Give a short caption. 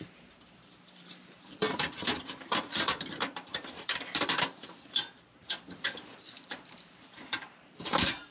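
Handling noise as a portable butane camp stove, its gas canister and a frying pan are set up: irregular clunks, clicks and rustles in clusters with quieter gaps, and one louder knock late on.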